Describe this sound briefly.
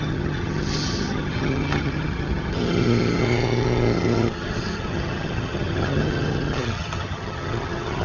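Sport motorcycle's engine running as the bike is ridden in traffic.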